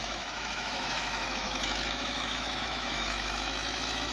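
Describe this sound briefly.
Diesel tractor engine running steadily under load, pulling a plough through dry soil, its pitch wavering slightly as the load changes. The fuel pump has just been redone, and the owner judges the tractor to be running very well now.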